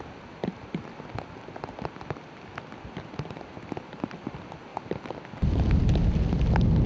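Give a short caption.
Heavy rain and rushing floodwater.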